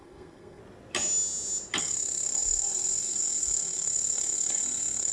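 Steady high-pitched whine from a General Radio Strobotac Type 1531 tube stroboscope as its lamp flashes, a sign the repaired unit is firing again. The whine is absent at first, cuts in with a click about half a second in, drops out briefly, then returns with another click about one and a half seconds in and holds steady.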